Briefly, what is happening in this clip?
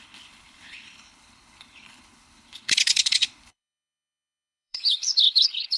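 Red-winged blackbird calling and singing.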